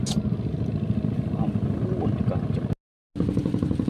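A small engine running steadily with a fast, even beat. The sound cuts out for a moment about two and a half seconds in and comes back louder.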